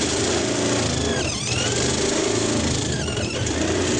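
Cordless drill with a step drill bit cutting through the steel body panel of a 1960 Chevy Impala to open an antenna hole. The motor runs loud and steady, dipping in pitch and picking up again three times as the bit bites into the metal.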